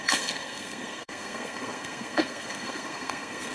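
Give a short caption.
Stream water flowing and trickling steadily over rocks.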